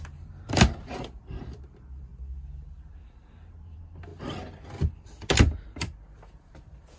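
Overhead wooden locker in a camper van being opened: a string of sharp clicks and knocks from its catch and door, with rubbing and handling noise in between.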